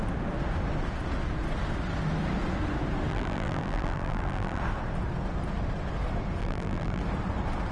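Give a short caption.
Steady rumble and rattle of riding over rough off-road ground, with scattered knocks.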